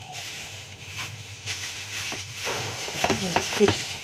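Thin plastic glove crinkling and rustling as a gloved hand rubs wet spice paste over a whole tilapia on a plate. About three seconds in comes a short, gliding, voice-like pitched sound, the loudest part.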